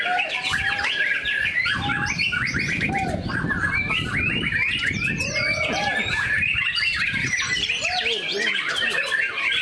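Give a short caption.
White-rumped shamas (murai batu) singing in competition: a dense, unbroken chorus of overlapping whistles, trills and chatter from many birds at once.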